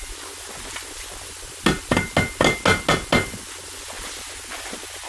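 Rubber mallet tapping a Honda VFR800Fi cylinder head, with its bolts already out, to break it loose from the engine: one knock at the very start, then a quick run of about seven knocks, roughly four a second, about one and a half seconds in.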